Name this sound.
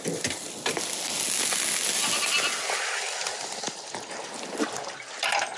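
grilling fish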